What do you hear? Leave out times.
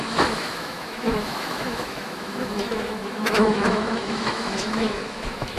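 A large honeybee swarm buzzing loudly as the cluster is scooped and brushed loose into a metal tray.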